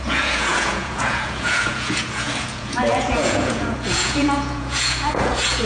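Knives slicing and scraping along the hide of a hanging cow carcass in short repeated strokes as it is skinned, with one sharp click about five seconds in.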